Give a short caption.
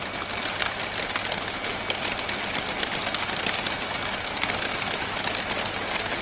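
Plastic shopping bags of an inflatable sculpture crinkling and crackling, a dense, irregular stream of small snaps.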